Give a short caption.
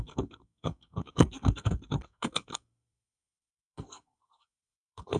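Steel multi-tool scraping the surface of a counterfeit one-ounce Silver Eagle coin in quick, rapid strokes, rubbing through the plating to test what lies underneath.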